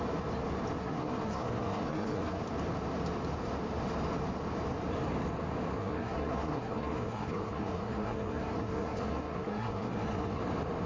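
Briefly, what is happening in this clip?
Steady jet airliner cabin noise heard from inside at a window seat: the engines and rushing airflow make a constant, even roar with a deep low end.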